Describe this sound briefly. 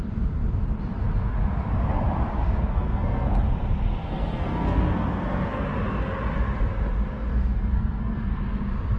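Steady low wind rumble buffeting the microphone of a bike-mounted camera while cycling, with a few vehicles swelling up and fading away as they pass.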